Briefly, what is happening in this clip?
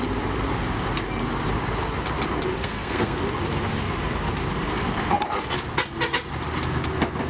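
Heavy dump trucks' diesel engines running under load as they pull through deep mud.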